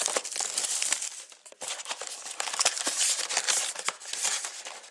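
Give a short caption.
Plastic shrink wrap on a trading-card box being torn and crumpled off in a long crackling stretch.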